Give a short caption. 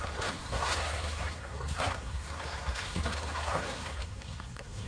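Legs wading and splashing through shallow river water as a scoop net is swept along.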